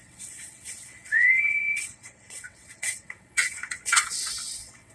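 A single whistled note that slides up and then holds for about two-thirds of a second, followed about two seconds later by a brief burst of rustling.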